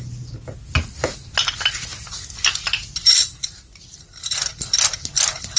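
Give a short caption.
Metal parts of a 3½-inch Sears bench vise handled during reassembly: irregular clinks, clicks and scrapes as the movable jaw, lead screw and spring are fitted together.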